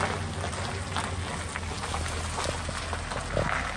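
An SUV rolling slowly over a gravel driveway: tyres crunching and popping on the stones over a low, steady engine hum.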